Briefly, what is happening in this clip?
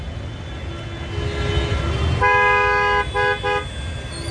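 Congested street traffic.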